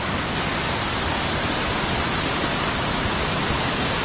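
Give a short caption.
A waterfall: a steady, even rush of falling water.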